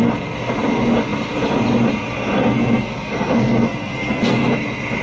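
Rebuilt D18 American pumping-unit gearbox running, driven by an electric motor through a belt, with a steady high whine and a lower gear growl that pulses a little more than once a second. The gear noise comes from the new gears not yet worn in to mate with the high-speed gear, not from the bearings. The sound cuts off suddenly near the end.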